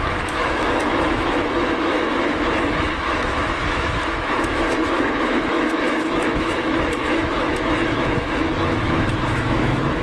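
Steady rushing noise of a bicycle being ridden along a city street: wind on the microphone and tyres on the road surface.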